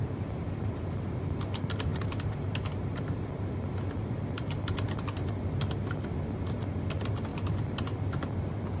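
Keystrokes on a computer keyboard: short runs of sharp clicks with pauses between them, as a password is typed in and confirmed.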